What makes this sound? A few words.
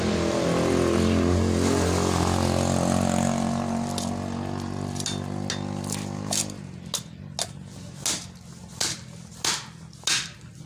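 engine, cleaver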